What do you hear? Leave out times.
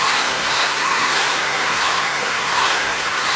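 Inside a car driving through heavy rain: a steady hiss of rain and wet tyres on the road.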